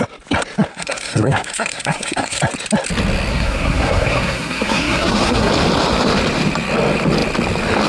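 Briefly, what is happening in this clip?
Mountain bike rolling down a dirt forest trail: tyre noise on dirt and roots, with frequent clattering knocks from the bike and camera mount over bumps, and the rider breathing hard.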